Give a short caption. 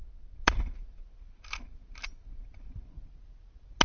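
Pump-action Benelli Supernova shotgun firing five shots at uneven intervals.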